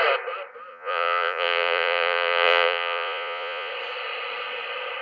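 A Sears Roadtalker 40 SSB CB radio's speaker hissing with receiver static. The hiss drops out briefly about half a second in, then settles to a steady hiss.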